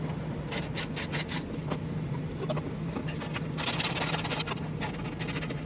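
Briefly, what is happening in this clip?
Ratchet wrench clicking in repeated runs of short strokes as 10 mm bolts are backed out of a semi truck's lower sleeper panel, over a steady low hum.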